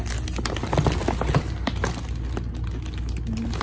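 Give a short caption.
A plastic bag and crinkly candy packaging are handled and shifted about, giving irregular crinkling crackles.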